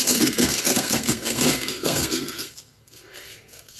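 Irregular gritty scraping and rustling from a sugar-and-coconut-oil body scrub being worked and mixed by hand, stopping about two and a half seconds in.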